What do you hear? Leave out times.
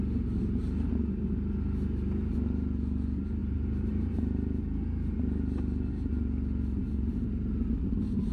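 ATV engine running steadily with the quad under way, a low, even drone that neither rises nor falls much.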